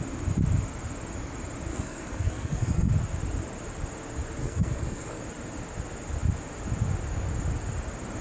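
Steady high-pitched chirring of insects, a cricket-like chorus, with a few irregular low thumps about half a second, three and five seconds in.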